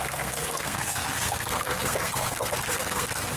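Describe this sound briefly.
Creek water trickling steadily, with scattered rustles and knocks from a tarp and groundsheet being handled.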